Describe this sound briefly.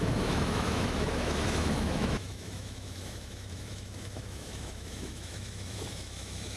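Wind buffeting the microphone and sea waves, over the steady low hum of inflatable boats' outboard engines running. The sound changes abruptly several times.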